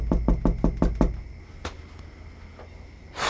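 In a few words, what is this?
knocking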